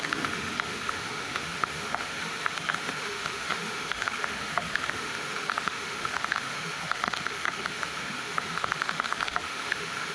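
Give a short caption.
Steady rain pattering on a greenhouse roof, with many small drop hits close together.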